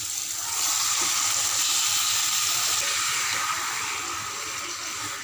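Raw mutton pieces tipped into hot oil and tomato-onion masala in a kadai, sizzling; the hiss swells about a second in as the meat hits the oil, then slowly dies down.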